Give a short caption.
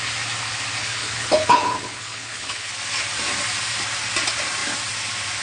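Potato, drumstick, taro and eggplant pieces frying in hot oil in an aluminium pot, with a steady sizzle.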